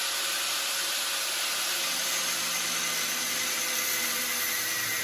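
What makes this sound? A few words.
angle grinder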